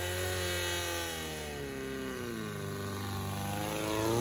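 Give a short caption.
Engine of an off-road race car revving up and down repeatedly under load.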